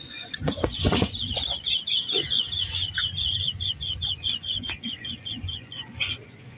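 A bird calling in a rapid series of short, high chirps, about four or five a second, each dropping slightly in pitch, for about five seconds. Just before the calls begin, about half a second in, come two or three sharp knocks, the loudest sounds here.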